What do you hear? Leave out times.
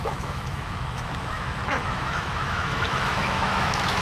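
Ducklings calling while they paddle and dabble in a shallow plastic wading pool, with water splashing throughout. A few sharper splashes or knocks stand out.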